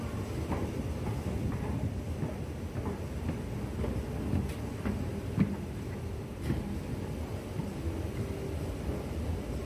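Station escalator running, a steady low rumble with scattered light clicks and clacks from the moving steps.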